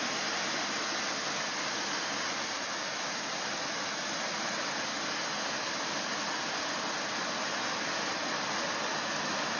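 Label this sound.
hail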